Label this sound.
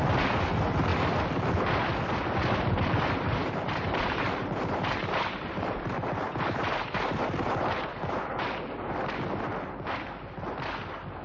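gunfire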